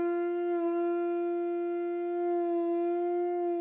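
A hand-held horn blown by a man, sounding one long, loud note that holds steady in pitch and is rich in overtones.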